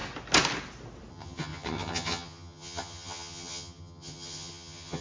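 Takeout food containers being handled and opened: a series of sharp clicks and knocks with rustling between them, the loudest about half a second in.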